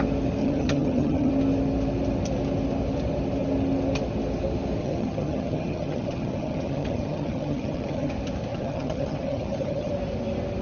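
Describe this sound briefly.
Airliner cabin during taxi: the steady hum and rumble of the jet engines.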